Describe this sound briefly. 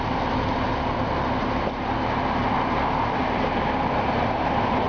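Crane truck's engine running steadily, with a constant low hum.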